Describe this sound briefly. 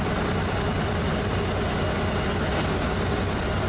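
Road vehicle heard from inside its cabin while driving: a steady engine hum and road noise.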